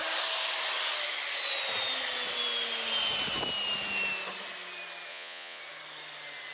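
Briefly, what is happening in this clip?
DeWalt plunge router switching on, whining up to speed, and cutting the wider, shallower housing pocket in a hardwood leg through a jig with a guide bushing.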